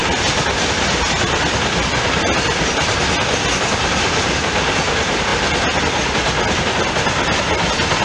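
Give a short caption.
Freight train of open gondola wagons rolling past, a steady rumble of wheels on the rails.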